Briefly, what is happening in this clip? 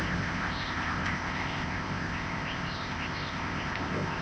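Engine idling steadily, a constant low-pitched running sound with no change in speed.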